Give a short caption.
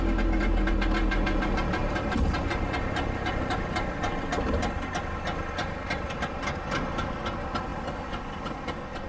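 A 1975 Trabant's two-stroke twin-cylinder engine running as the car drives, with a rapid, ragged pulse.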